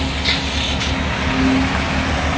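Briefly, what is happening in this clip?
Diesel engines of a skid-steer loader and a dump truck running steadily.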